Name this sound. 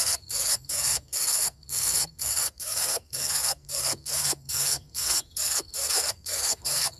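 bird chicks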